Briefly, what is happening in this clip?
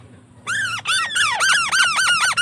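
Crake calls: a long run of rapid chattering trills.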